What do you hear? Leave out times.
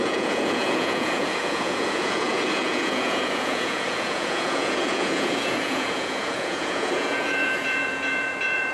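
West Coast Express bilevel commuter train rolling past a level crossing: a steady, loud rumble of wheels on the rails.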